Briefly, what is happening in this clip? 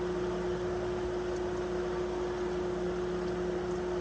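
Steady background hum and hiss with no distinct event.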